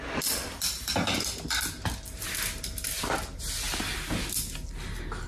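Toy rings clattering as they are tossed into a bin: a string of light knocks and rattles, quick in the first couple of seconds, then more spaced out.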